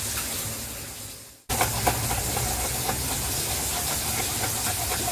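Kitchen knife chopping garlic on a cutting board in faint knocks, over a steady hiss of fish frying in oil. The sound drops out briefly about one and a half seconds in, then returns.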